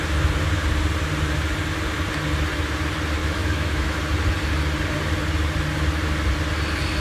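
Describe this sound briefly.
A motor running steadily, a constant low hum with a fixed tone above it and no change in speed.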